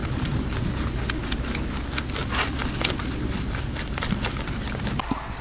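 Several domestic rabbits chewing and tearing crisp cabbage leaves: a busy run of small crunches and leaf rustles that stops about five seconds in.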